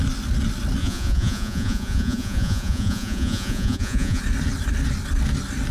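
Apple being grated by hand on a grater in a ceramic bowl: a continuous rough scraping that rises and falls with each stroke.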